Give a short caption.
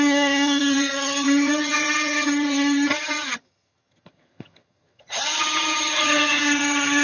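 JobMax oscillating multi-tool cutting through the plastic radiator fan shroud, making the slits of a notch around the filler neck. It runs as a steady buzz in three cuts with short pauses between.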